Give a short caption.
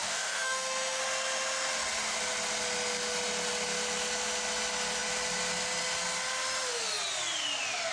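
Cheap handheld belt sander with an 80-grit belt grinding the aluminum bottom of a Sea-Doo ride plate.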